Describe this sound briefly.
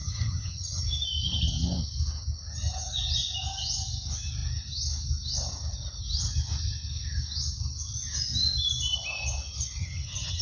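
Woodland ambience.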